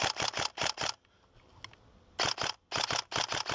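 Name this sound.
airsoft rifle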